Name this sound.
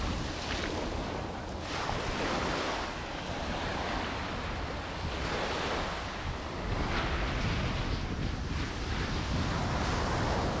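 ocean waves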